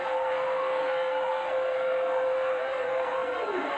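Noise of a large congregation in a hall, over which one long, steady, high note is held and then drops sharply in pitch and stops near the end.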